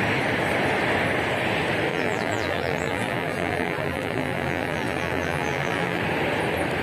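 Steady rushing outdoor background noise, with faint high chirps of small birds over it; a quick run of descending chirps comes about two and a half seconds in.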